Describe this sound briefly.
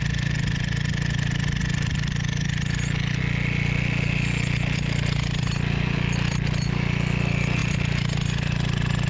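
Toolman LT5105 electric jackhammer (14 amp, 2200 watt demolition hammer) chiselling into old rebar-reinforced concrete, hammering continuously without a break.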